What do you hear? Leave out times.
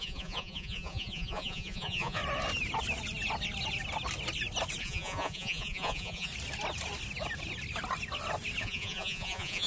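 A flock of free-range village chickens (ayam kampung) clucking while feeding.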